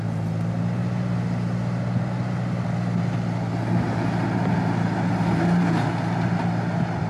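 Off-road Jeep's engine running steadily at low revs as it crawls over rocks, swelling briefly about five and a half seconds in.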